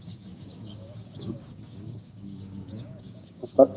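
Small birds chirping over and over in high, quick calls, with a faint murmur of voices underneath; a man's voice cuts in briefly near the end.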